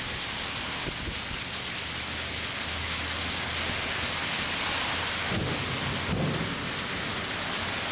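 Heavy rain pouring down steadily, with thunder rumbling low underneath that swells about five and a half to six and a half seconds in.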